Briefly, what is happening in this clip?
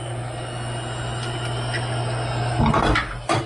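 Induction cooker running at 800 W with a steady low hum.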